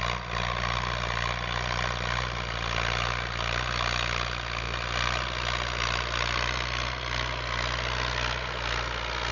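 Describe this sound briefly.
Ford farm tractor's diesel engine running steadily under load as it pulls a plough through the soil.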